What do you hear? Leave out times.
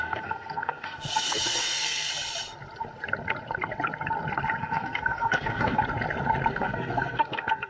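Scuba regulator breathing heard underwater.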